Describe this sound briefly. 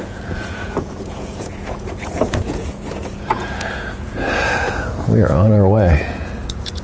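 Scattered clicks, taps and light metallic clinks of a hand screwdriver and screws as a flip-down monitor's mounting bracket is screwed up into a minivan headliner.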